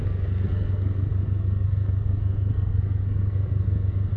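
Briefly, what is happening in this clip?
Honda Rebel 500's parallel-twin engine running steadily as the motorcycle rolls slowly downhill.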